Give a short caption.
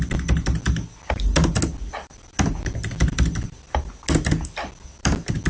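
Computer keyboard keys pressed in quick, irregular clicks, some with a dull thump, as text is typed and deleted.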